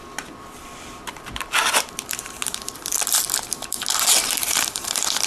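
Foil wrapper of an Upper Deck hockey card pack crinkling and tearing as it is opened by hand. After a couple of seconds of faint ticks from cards being handled, the crackling starts and grows louder about two-thirds of the way through.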